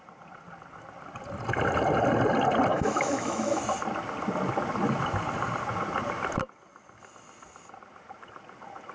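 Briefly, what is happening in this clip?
Scuba diver breathing through a regulator underwater: four long bursts of exhaled bubbles gurgling, separated by quiet pauses.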